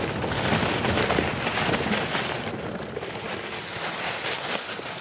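Mountain bike rolling down a rough dirt trail: a steady rush of riding noise with many quick knocks and rattles as the bike goes over bumps.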